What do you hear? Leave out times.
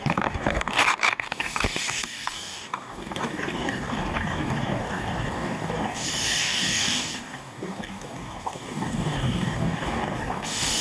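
Scuba diver breathing through a regulator underwater.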